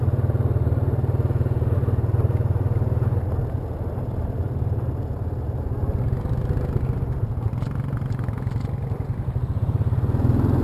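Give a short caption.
Honda ATV engine running steadily at riding speed, with gravel crunching and clicking under the tyres.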